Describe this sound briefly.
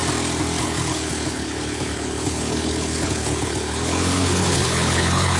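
Honda 250 ATV engine running continuously, its engine speed rising and falling as it is ridden along a muddy trail.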